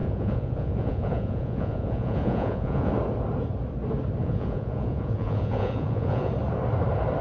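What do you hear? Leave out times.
Running noise of a JR East E531-series electric train at speed, heard from inside the passenger car: a steady noise of the wheels on the rails.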